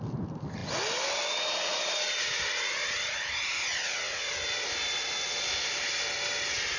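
Electric ducted fan in a Zagi flying wing spooling up about half a second in, its whine rising quickly in pitch to full throttle for a hand launch. It then holds a steady high whine with a rushing hiss as the wing flies low past and climbs away.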